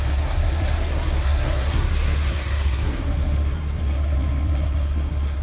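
Concrete mixer truck running with a steady low drone while its drum discharges concrete down the chute. A higher hiss over the drone fades out a little past halfway.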